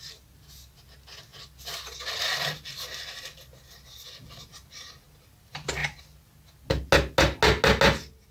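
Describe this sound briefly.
Small hammer lightly tapping pins into thin wooden slats.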